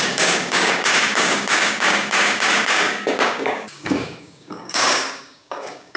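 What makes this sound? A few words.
mallet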